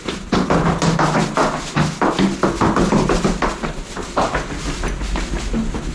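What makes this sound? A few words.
footsteps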